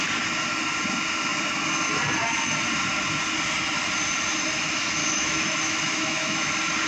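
A steady mechanical hum with no breaks or distinct knocks.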